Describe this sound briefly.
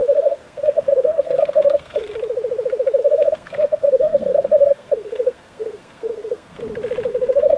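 Male black grouse rookooing at a spring lek, their courtship display.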